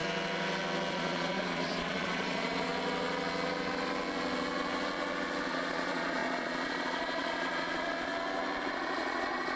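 Paramotor engine and propeller running in flight, a loud, steady drone.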